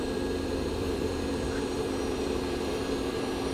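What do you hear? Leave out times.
Hot air rework station blowing a steady stream of air at 40% airflow while its nozzle heats up toward desoldering temperature.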